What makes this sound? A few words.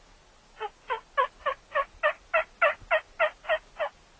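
turkey yelp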